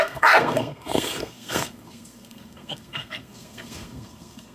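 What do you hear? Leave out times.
A corgi and a Belgian Malinois play-fighting.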